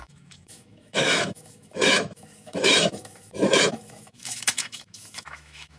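Sheets of paper rustling and sliding against a paper trimmer's board as they are handled by hand: four loud swishes about a second apart, then softer rustles.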